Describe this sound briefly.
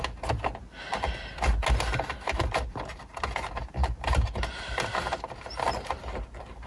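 Irregular small plastic clicks and taps as a trim cap is handled and pressed into place at the side of a steering wheel.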